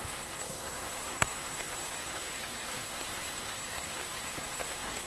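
Steady hiss of an old recording with a faint high steady tone, broken by a single sharp click about a second in.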